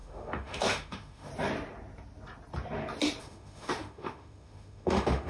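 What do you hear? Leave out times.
Plastic clacks and knocks as the white slatted baskets and support posts of a plastic storage rack are handled and fitted together: single sharp clicks spread through.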